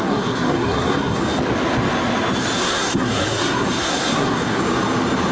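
Jet engines of two jet-powered funny cars running loudly at the start line, the high whistle of the turbines shifting several times as the throttles are blipped and the afterburner fires.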